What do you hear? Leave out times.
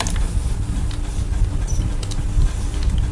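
Kitchen handling sounds around a stainless steel mixer jar.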